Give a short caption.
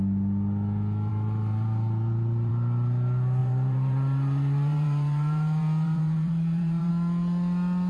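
Honda Civic EG's four-cylinder engine pulling through the gears, heard from inside the cabin.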